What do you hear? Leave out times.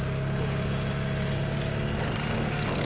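A vehicle engine running steadily while under way.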